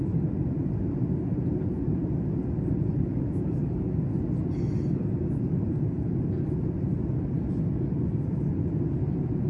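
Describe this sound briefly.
Steady jet cabin noise inside a Boeing 737 in flight: an even, unchanging low rumble of engines and airflow.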